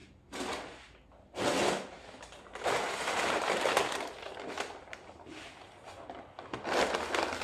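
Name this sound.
paper bag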